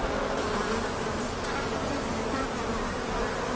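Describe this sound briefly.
Honeybees buzzing in a steady hum around the entrance of a wooden hive.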